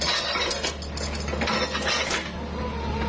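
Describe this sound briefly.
Excavator's diesel engine running steadily while its steel skeleton bucket scrapes the ground and picks up rosewood logs, with repeated metallic clanks and knocks as the logs strike the bucket.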